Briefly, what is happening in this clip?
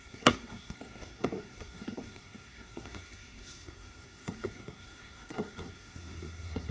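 Handheld electric power tool motor running under load.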